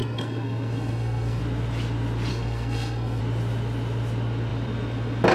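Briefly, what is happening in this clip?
Capsules and tablets clinking onto a microwave oven's glass turntable over a steady low hum.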